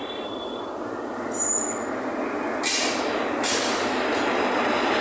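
WDM3A diesel-electric locomotive pulling a passenger train into the platform. The rumble of the engine and wheels grows steadily louder as it passes close by, with a few brief high wheel squeals.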